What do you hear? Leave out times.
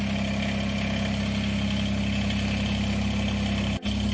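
Kubota BX23S compact tractor's small three-cylinder diesel idling steadily.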